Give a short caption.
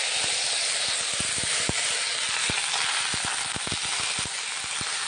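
Shredded cabbage sizzling in hot oil in a steel kadai, just tipped in, while a steel spatula clicks and scrapes against the pan as it is stirred.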